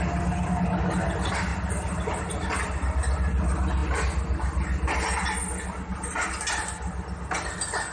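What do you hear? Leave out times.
Passenger train coaches rolling slowly along the track with a continuous low rumble, and irregular metallic clacks as the wheels pass over rail joints.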